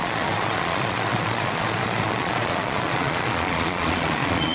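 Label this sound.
background noise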